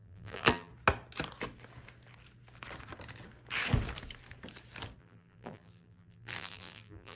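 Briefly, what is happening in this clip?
Clear plastic food packaging being opened and handled: crinkling and rustling in several bursts.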